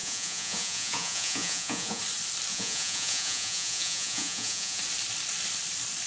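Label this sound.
frying food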